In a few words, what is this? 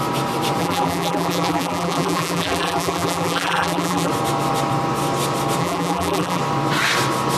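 flocking shaker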